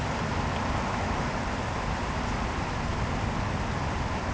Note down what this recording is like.
Heavy rain and distant thunder. Dropping water makes some drum sounds, Pluie d’été et tonerre lointain. Des gouttes de pluis genèrent un bruit de percussion